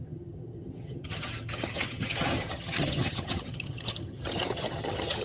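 Plastic bag crinkling and rustling as it is handled, starting about a second in with many short crackles and pausing briefly before picking up again.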